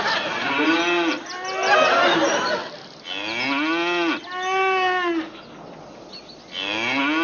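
Cattle mooing: drawn-out moos about a second long, each rising and then falling in pitch, coming in pairs about three seconds apart.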